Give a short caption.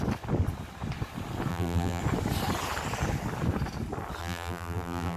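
Wind buffeting the microphone of a camera on a moving bicycle, an uneven gusty low noise.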